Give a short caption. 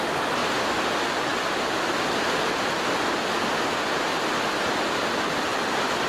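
Two small waterfalls splashing down into a rocky mountain stream: a steady, unbroken rush of water that does not change in level.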